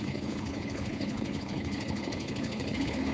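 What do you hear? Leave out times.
Mercedes-Benz Citaro Facelift city bus engine idling steadily.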